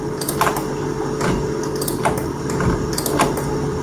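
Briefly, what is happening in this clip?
Computer keyboard keys and mouse buttons clicking faintly, a dozen or so irregular clicks, over a faint steady hum.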